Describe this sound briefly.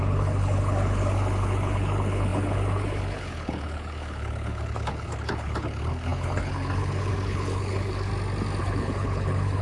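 Diesel engine of a JCB 3DX backhoe loader running under working load.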